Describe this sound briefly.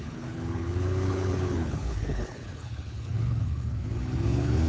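Can-Am Maverick 1000 side-by-side's V-twin engine, heard from inside the open cab while driving, revving up and easing off again and again as it climbs and drops over sand.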